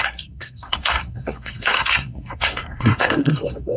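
Typing on a computer keyboard: irregular sharp keystrokes, a few per second, with a brief low murmur near the end.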